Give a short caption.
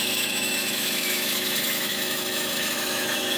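Metal-cutting band saw making an angled cut through a round steel tube. A few knocks as the tube is set.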